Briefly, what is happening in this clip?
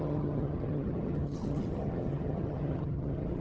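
Steady road and engine noise of cars at motorway speed, heard from inside a following car's cabin.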